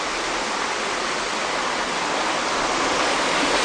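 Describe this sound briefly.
Waterfall rushing.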